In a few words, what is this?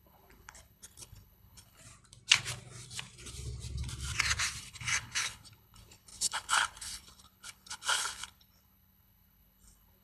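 handling noise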